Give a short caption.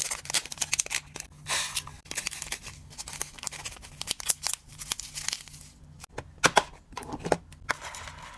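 Small clear plastic snack bags crinkling and rustling in the hands as they are filled and handled, with irregular sharp clicks and taps of plastic.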